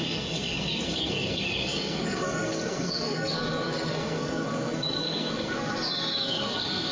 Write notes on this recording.
Recorded before the C19 Lockdown, in B-Format ambisonic on a Twirling720 mic with Android phone, interior of Rochester Cathedral during the exhibition Museum of the Moon